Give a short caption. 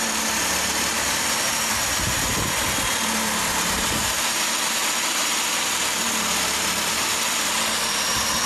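Electric drill spinning the worm shaft of a home-made worm gear and worm wheel set, the motor whining steadily over the meshing gears.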